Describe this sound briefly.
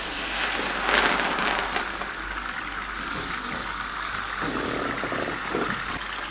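Liquid nitrogen hissing and sputtering as it boils off on a halved watermelon.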